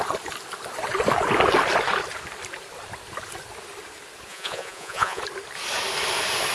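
Kayak paddle strokes in calm river water: water swishing and dripping off the blade, with one louder swell about a second in and a steadier hiss near the end.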